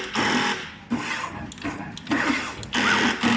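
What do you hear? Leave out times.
NeoDen N4 pick-and-place machine placing components: the placement-head gantry darts back and forth in quick moves.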